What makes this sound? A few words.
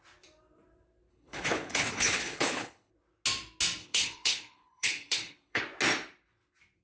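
impact wrench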